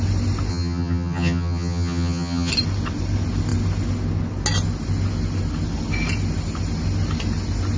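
Metal fork clinking against a plate several times while noodles are picked up, over a steady low hum.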